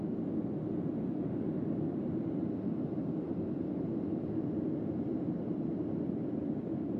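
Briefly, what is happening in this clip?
Cabin noise of a Boeing 737-700 in its climb, heard from a window seat: a steady low rush of engine and airflow noise from its CFM56-7B turbofans and the air over the fuselage, even and unbroken throughout.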